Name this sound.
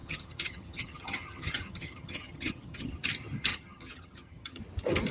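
bush press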